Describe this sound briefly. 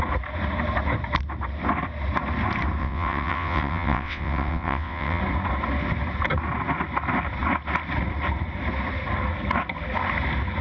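Water rushing past a surfboard with wind buffeting the board-mounted camera's microphone, a heavy low rumble.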